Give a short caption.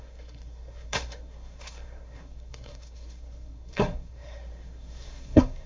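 Plastic safety glasses and other small gear set down one by one on a rubber workbench mat.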